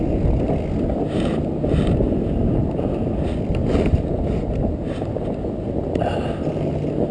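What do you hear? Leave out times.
Fat bike riding through snow: a steady rumble of wind on the microphone and the wide tyres rolling over snow.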